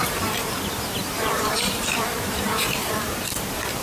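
Pages of a small Bible being leafed through: a few short, soft papery rustles over a faint steady background.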